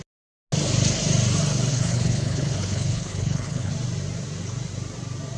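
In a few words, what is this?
vehicle engine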